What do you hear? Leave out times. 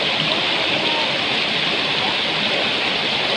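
Rocky mountain river rushing over stones, a steady, unbroken hiss of running water.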